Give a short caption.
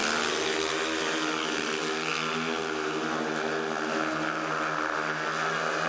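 Speedway motorcycles racing, their 500 cc single-cylinder engines running at high revs.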